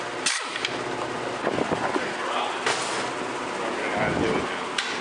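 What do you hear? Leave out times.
Scattered clicks and knocks of a hand driver and plastic fan shroud as the 10 mm fan bolts come out of a radiator.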